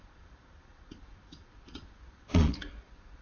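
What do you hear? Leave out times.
Scattered keystrokes and clicks on a computer keyboard and mouse.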